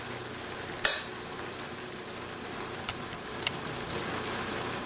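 Chicken frying in oil inside the closed Cook's Companion flip pan: a steady sizzle. There is one sharp click about a second in and a few light ticks later.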